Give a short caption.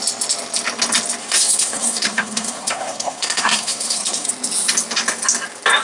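Whole climbing perch (kath koi) frying in hot mustard oil in a kadai: a steady crackling sizzle, with many small irregular pops and sharp clicks.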